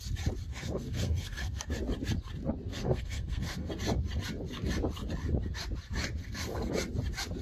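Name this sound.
butcher's blade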